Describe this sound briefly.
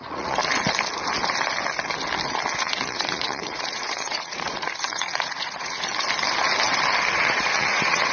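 Loose shale scree crunching and rattling without a break as a person slides down over it, with many small stone clicks through the noise.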